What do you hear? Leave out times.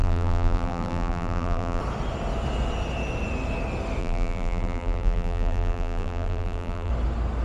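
City street traffic: a steady low rumble of engines and tyres.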